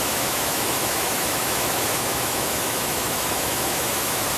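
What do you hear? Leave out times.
Water pouring over a low dam in a wide, steady rush.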